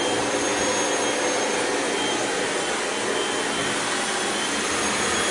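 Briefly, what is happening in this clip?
Kirby vacuum cleaner running steadily, its hose nozzle drawn through a Labrador's coat: a constant rush of air with a high motor whine on top.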